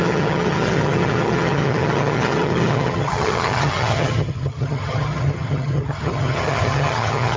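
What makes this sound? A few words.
boat engine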